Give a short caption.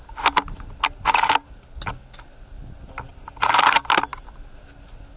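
Handling noise from a bolt-action rifle being moved: a scattering of sharp clicks, knocks and rattles.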